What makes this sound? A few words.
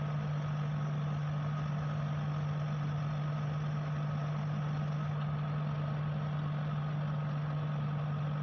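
frying oil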